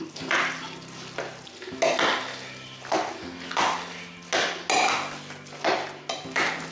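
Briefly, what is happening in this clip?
Potato salad being mixed with two spoons in a glass bowl.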